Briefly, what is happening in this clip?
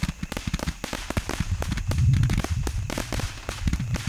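Cutting Edge 'Machine Gun' 200-shot Roman candle firing.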